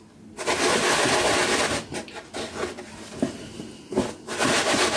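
Chicken pieces being tossed and rubbed in flour inside a plastic container, a rustling, scraping sound in two bouts: one starting about half a second in, the other about four seconds in, with light knocks between.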